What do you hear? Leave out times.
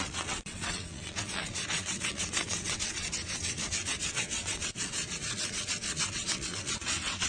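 Plastic-gloved hands scrubbing a thick shampoo lather through wet hair: fast, even rubbing and squishing of foam.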